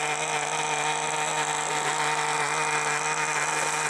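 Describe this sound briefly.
Small electric motor whining steadily at one unchanging pitch, the drive of a radio-controlled model tugboat.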